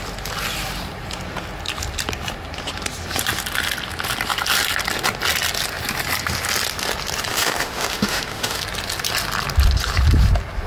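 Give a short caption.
Plastic courier wrapping crinkling and tearing as a rolled parcel is cut open with a knife. A few sharp clicks stand out.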